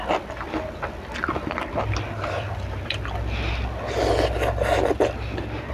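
Close-up eating sounds of a person chewing fried tempe in chili sauce with rice: wet mouth smacks, bites and small clicks at irregular moments. A steady low hum comes in about one and a half seconds in.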